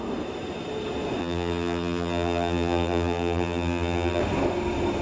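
Cabin sound of a Kawasaki C151 metro train in motion: a steady rumble of wheels and running gear on the track, with a faint whine held at one pitch.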